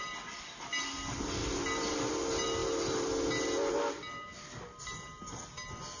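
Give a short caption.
Strasburg Rail Road steam locomotive No. 89, a 2-6-2, chuffs with a steady beat of exhaust as it approaches. It sounds its chime steam whistle in the grade-crossing pattern.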